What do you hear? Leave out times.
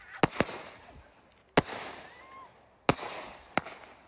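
Consumer aerial fireworks firing shell after shell.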